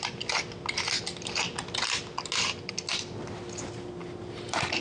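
Pepper mill being twisted by hand, grinding peppercorns in a run of short gritty crunches about three a second. It stops for a moment, then gives one more quick grind near the end.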